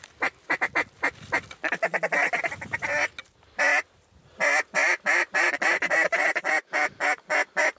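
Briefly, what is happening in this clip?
Mallard duck call blown hard and close in long runs of fast quacks and chuckles. The runs break off abruptly into short pauses a few times.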